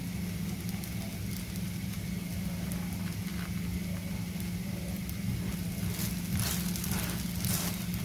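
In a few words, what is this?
frying food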